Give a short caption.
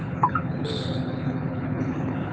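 Steady low outdoor background rumble.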